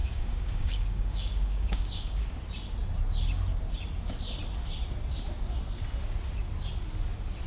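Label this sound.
pigeon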